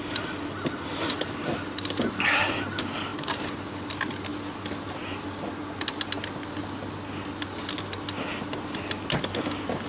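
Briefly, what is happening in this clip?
Small scattered plastic clicks and rattles from hands working a wiring connector and its clip inside a car door.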